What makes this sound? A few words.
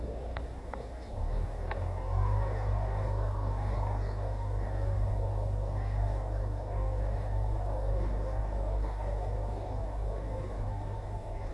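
wind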